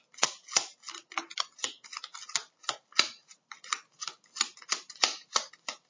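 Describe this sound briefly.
A deck of oracle cards being shuffled by hand.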